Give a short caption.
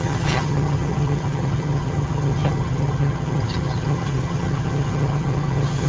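British Rail Class 03 diesel shunter's engine running with a steady low drone as the locomotive moves slowly.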